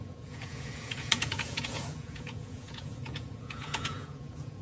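Typing on a computer keyboard: faint key clicks in a few short, uneven runs.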